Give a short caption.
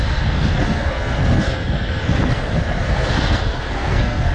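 Steady wind noise on the microphone at racing speed, over the rumble of inline skate wheels rolling on asphalt.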